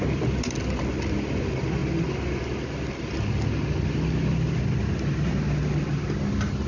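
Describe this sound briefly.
A steady low mechanical hum.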